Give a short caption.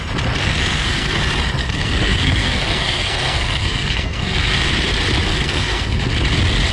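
A ski running over packed snow, heard through a camera mounted on the ski itself: a continuous rumbling scrape with a hiss on top, with brief dips now and then.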